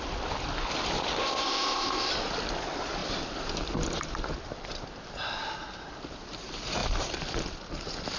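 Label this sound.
mountain bike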